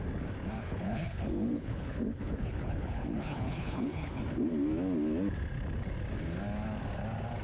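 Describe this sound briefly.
Husqvarna two-stroke dirt bike engine revving hard, its pitch rising and falling again and again as the throttle is worked.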